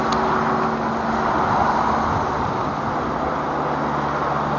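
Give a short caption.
Reims Cessna F172M Skyhawk's four-cylinder Lycoming piston engine and propeller droning steadily as the light aircraft flies overhead.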